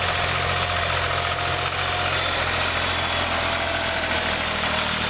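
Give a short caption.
A small tractor's engine running steadily as the tractor drives through mud.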